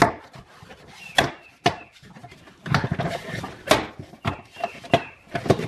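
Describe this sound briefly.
Plastic cargo-area sill trim panel being pulled up by hand, its retaining clips popping loose in a series of sharp snaps, with plastic rubbing and rustling between them.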